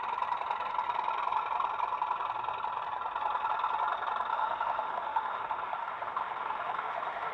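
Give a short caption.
Engine sound of sound-fitted OO gauge model diesel locomotives running on the layout, a steady engine drone played through a small onboard speaker.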